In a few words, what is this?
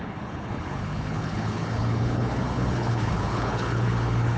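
traffic and handling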